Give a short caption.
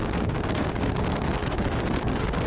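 Bass boat running across the lake.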